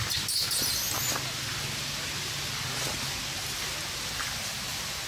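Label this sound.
macaque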